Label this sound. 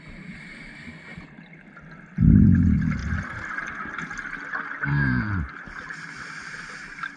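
air bubbles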